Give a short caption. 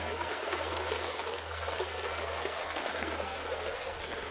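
Shallow river water running and gurgling over stones close by, a steady rushing with a low rumble underneath.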